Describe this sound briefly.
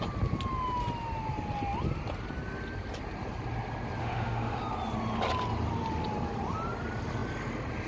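An emergency vehicle's siren wailing.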